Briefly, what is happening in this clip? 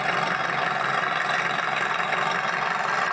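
RC M26 Pershing model tank's sound unit playing a simulated tank engine start-up and steady idle.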